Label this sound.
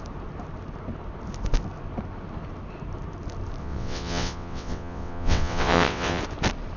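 plastic packet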